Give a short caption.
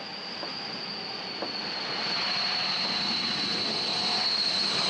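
Rolls-Royce Dart turboprop engines of a Vickers Viscount on landing approach.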